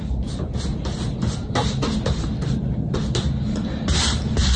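A large flat brush working acrylic paint on a palette, with faint soft scrapes and dabs. About four seconds in, louder hissing strokes begin, several in quick succession, as the bristles brush paint across the canvas.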